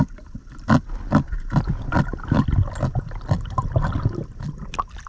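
Muffled underwater noise from a spearfisher swimming with a camera in a waterproof housing: water moving past the housing, with repeated short knocks about two or three times a second.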